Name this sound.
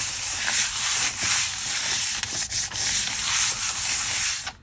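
paper rubbing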